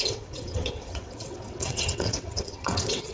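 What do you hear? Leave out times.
Whole green cardamom pods sizzling in hot ghee in a steel kadai, with irregular crackles and pops, while a plastic ladle stirs them and now and then knocks against the pan.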